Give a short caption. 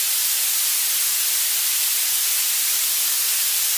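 Steady high hiss of static.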